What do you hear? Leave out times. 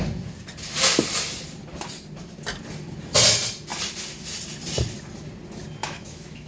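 Kitchen clatter: irregular knocks and clinks of pots, dishes and utensils being handled, some strokes louder than others.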